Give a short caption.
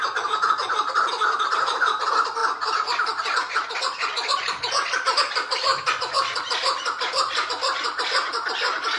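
Caged chukar partridges giving the continuous, rapid chattering call that Turkish keepers call 'hıngırma'.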